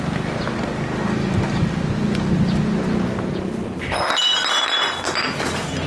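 Glass bottles clinking and clattering against one another on a tiled floor, a burst of sharp, ringing knocks lasting about a second, a little over halfway in.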